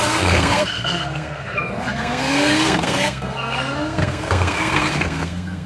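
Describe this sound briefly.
Turbocharged BMW M50 straight-six in an E36 doing a burnout: the engine revs rise and fall over and over as the rear tyres spin and squeal in a constant screech.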